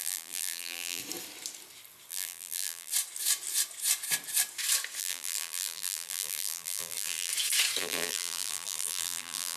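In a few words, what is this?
brush scrubbing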